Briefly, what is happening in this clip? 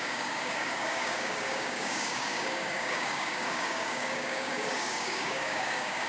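Stationary steam engines running in an engine hall: a steady mechanical clatter and hum.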